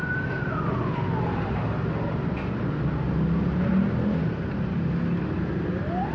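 A siren wailing in slow rises and falls of pitch, once peaking about half a second in and again near the end, over a steady low rumble.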